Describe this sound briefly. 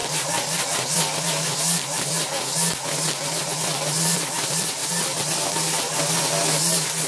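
String trimmer (weed eater) engine running steadily at cutting speed, its line slashing through tall, thick grass, with the engine note wavering slightly as it works.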